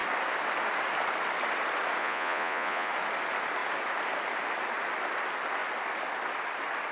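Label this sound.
applause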